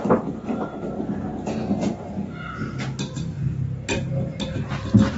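Wire hand whisk working thick cake batter in a glass bowl: faint, irregular clicks and taps of the wires against the glass, with a soft stirring sound.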